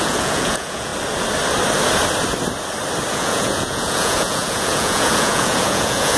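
Heavy surf breaking and washing over rocks, a steady loud rush of water, with wind buffeting the microphone.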